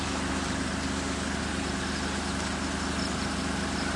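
A vehicle engine running steadily: a low, even drone with no change in pitch.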